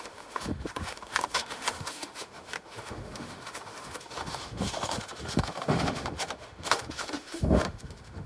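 Irregular knocks, taps and rustling as a cardboard FRAM air-filter box is handled and the new air filter is pulled out of it, with a couple of louder thumps near the end.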